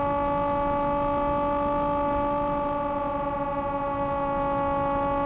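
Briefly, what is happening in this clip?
Hawk Sky RC plane's electric motor and propeller whining close to the onboard camera, held at a steady speed.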